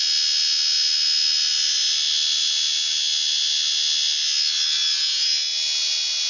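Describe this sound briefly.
Small brushed DC motor running steadily at speed, a high-pitched whine made of several steady tones.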